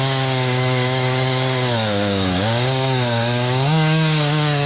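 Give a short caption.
Stihl chainsaw bucking logs into firewood.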